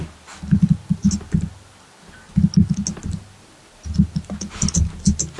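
Computer keyboard typing: faint keystrokes in short, irregular runs with pauses between them.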